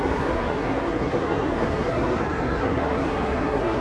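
Jet airliner engine noise: a steady rushing sound with a faint hum under it.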